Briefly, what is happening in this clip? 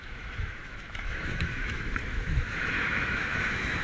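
Seawater rushing and splashing along a surfboard, heard from a camera on the board's nose.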